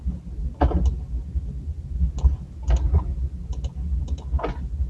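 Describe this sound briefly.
Computer mouse button clicking, single clicks at uneven intervals over a faint low hum.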